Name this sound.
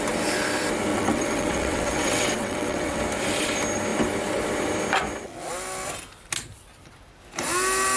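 drill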